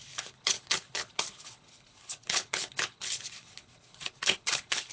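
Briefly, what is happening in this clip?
A deck of oracle cards being shuffled by hand: a quick, irregular run of card slaps and clicks.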